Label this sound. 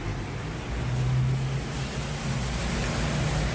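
hum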